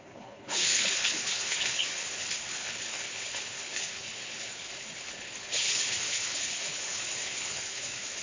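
Minced garlic sizzling in hot oil in a stainless steel wok: the sizzle starts suddenly about half a second in as the garlic goes in, jumps up again sharply about five seconds later, then slowly eases.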